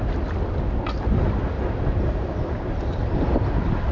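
Wind buffeting the microphone in a steady low rumble over the rush of flowing stream water, with a single light click about a second in.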